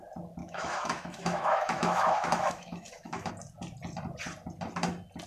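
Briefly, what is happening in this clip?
A spatula stirring semiya upma (vermicelli and vegetables in a watery broth) in a pot.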